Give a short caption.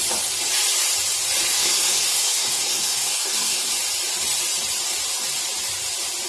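Ginger-garlic paste sizzling in hot oil in a steel kadai as it is stirred with a ladle.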